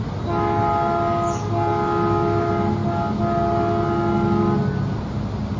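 Miniature railroad train sounding a multi-note chime horn: three blasts of a second or more each, with brief gaps, the last the longest.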